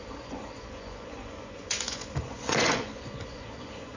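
Small hard objects handled on a wooden workbench: a quick run of sharp clicks about two seconds in, then a louder clattering rattle just before the three-second mark, as the circuit board and metal tweezers are picked up.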